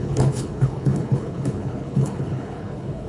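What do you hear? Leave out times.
A pen writing on paper.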